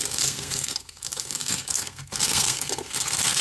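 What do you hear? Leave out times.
Thin plastic bags crinkling and rustling as they are handled and pulled open.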